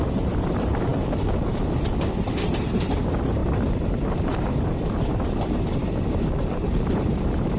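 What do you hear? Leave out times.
Train rolling along a station platform, heard from aboard: a loud, steady rumble of wheels on the rails.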